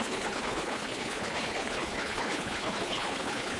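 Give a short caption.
Steady, faint rush of falling water from Katiki waterfall, a plunge of about 100 feet.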